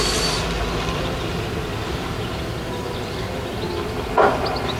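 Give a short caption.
A vehicle passes by.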